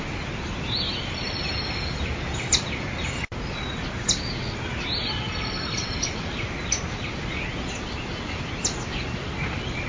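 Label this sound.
birds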